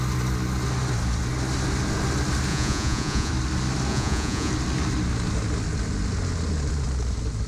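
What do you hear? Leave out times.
Snowmobile engine running hard with its track turning over ice and snow, the engine pitch rising and falling several times.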